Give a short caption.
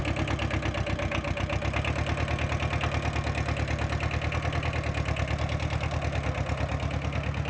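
Kubota L1501DT compact diesel tractor engine running steadily.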